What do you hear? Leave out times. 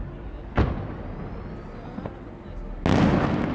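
Aerial fireworks bursting: several sharp bangs, each trailing off in a long echo.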